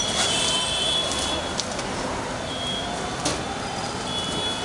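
Steady street traffic noise, with a few sharp knocks and crackles as a plastic-wrapped photocopier stand is pulled out of its cardboard box.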